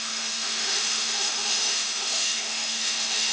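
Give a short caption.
Band saw running with a steady motor hum while its blade cuts curves through a thick softwood board, a rasping hiss that swells and eases as the wood is fed.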